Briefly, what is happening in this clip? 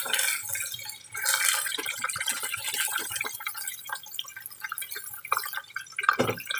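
Chicken pieces deep-frying in hot oil.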